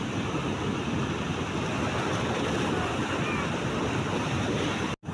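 Steady rushing noise of wind and river water, cutting out for an instant near the end.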